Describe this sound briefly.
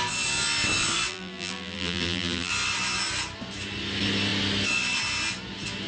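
Circular saw mounted under a table, running and cutting wood in about four passes, each a loud stretch of high-pitched sawing over a steady motor hum, with short dips between.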